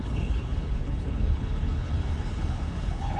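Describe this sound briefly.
Car road noise, a steady low rumble while driving.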